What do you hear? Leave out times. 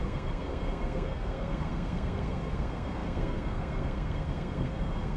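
Escalator machinery running.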